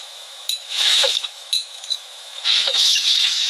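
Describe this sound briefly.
Cutlery clinking and scraping against plates.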